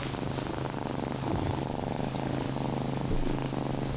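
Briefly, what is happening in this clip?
Tortoiseshell kitten purring steadily, close up, as it dozes.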